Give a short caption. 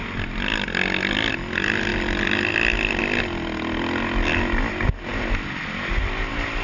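A race quad's engine running flat out, its pitch rising and falling as the throttle is worked and it shifts.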